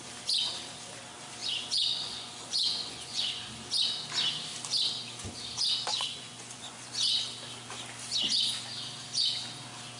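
A small bird chirping over and over, a short high falling chirp about once a second, over a faint steady hum.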